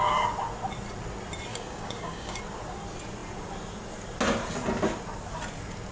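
Metal spatula knocking against a pan while working boiled cassava leaves into coconut-milk curry: one sharp clink about four seconds in, followed by a couple of lighter taps.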